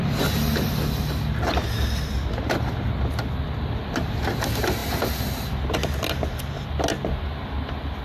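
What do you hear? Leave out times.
Black plastic zip ties being threaded and pulled tight through an aluminium mesh grille insert, with irregular clicks and short ratcheting zips.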